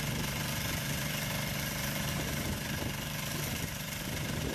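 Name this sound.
engine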